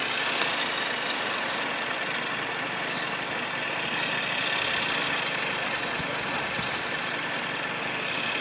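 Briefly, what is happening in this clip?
Engine idling steadily, the running engine of the crane truck holding the windmill sail.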